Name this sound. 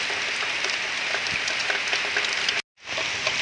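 rain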